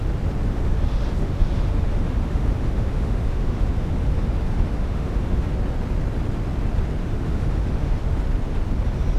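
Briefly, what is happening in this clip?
A steady, loud low rumble of background noise.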